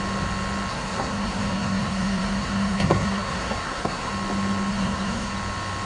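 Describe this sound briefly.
Steady low hum and hiss of a camcorder's own running noise, with a handful of faint clicks from handling the camera.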